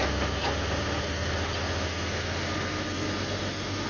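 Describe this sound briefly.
Diesel engines of a Komatsu hydraulic excavator and a loaded dump truck running at a coal pit.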